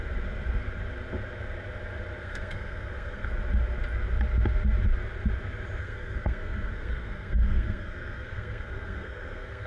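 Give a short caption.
Caterpillar 140M Series 2 motor grader's diesel engine running steadily, heard from inside the cab.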